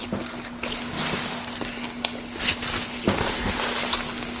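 Close-miked chewing of a mouthful of cheeseburger: scattered wet mouth clicks and smacks. Paper crinkles near the end.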